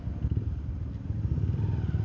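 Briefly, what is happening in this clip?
Motorcycle engine running as the bike is ridden through town traffic, over a strong steady low rumble.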